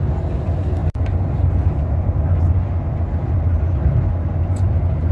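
Tokyo Monorail car running along its elevated beam on rubber tyres, a steady low rumble heard from inside the car. The sound drops out for an instant about half a second in.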